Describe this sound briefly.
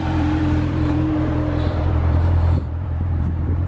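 Chevrolet Corvette's V8 engine idling steadily, a constant low drone.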